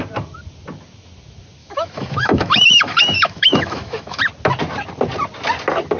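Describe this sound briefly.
Dogs in wire crates in the back of a van whining and yelping excitedly as they are let out, with knocks and rattles from the crate doors.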